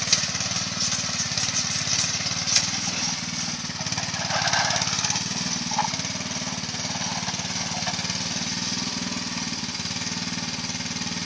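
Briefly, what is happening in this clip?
Small engine of a motorized wheelbarrow running steadily under a heavy load of oil palm bunches.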